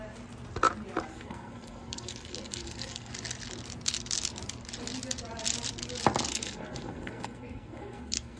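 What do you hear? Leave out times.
Tumbled crystal stones clicking and rattling against each other as a hand rummages through a wicker basket of them, with a few sharper clicks.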